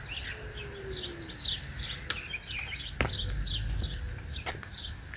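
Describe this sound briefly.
Songbirds chirping: many short, quick calls repeating throughout, over a faint low rumble.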